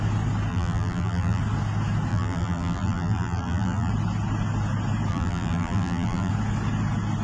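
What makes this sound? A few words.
machinery engine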